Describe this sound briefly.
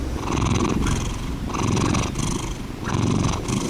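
Domestic cat purring deeply and steadily.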